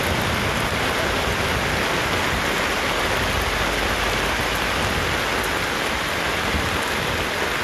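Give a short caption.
Steady rain falling on a wet road.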